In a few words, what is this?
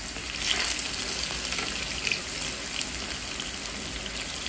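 frying potatoes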